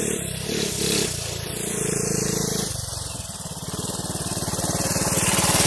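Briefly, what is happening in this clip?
Honda ATC 125M three-wheeler's single-cylinder four-stroke engine running as it is ridden toward the camera, growing louder as it comes closer.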